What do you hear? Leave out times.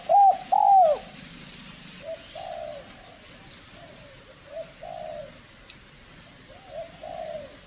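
Spotted doves cooing.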